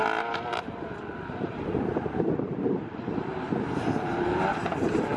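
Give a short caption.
Stage 3+ tuned Volkswagen MK7 Golf R's turbocharged 2.0-litre four-cylinder on an autocross run, revving hard and lifting off over and over, its note repeatedly rising and falling.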